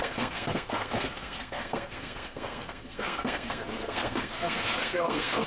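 Cardboard shipping box being opened and handled: rustling and scraping of cardboard flaps with many quick knocks and crinkles.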